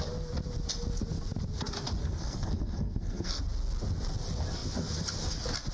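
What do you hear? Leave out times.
Microphone handling noise: loud rumbling and knocking as a handheld microphone is moved about.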